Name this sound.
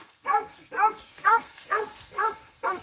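dog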